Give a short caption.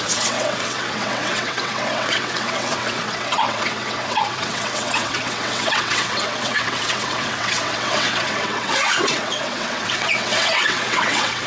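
Hurom slow juicer's auger crushing leafy greens and apple, with a steady low motor hum and irregular cracks and snaps as the produce is pushed through and pressed.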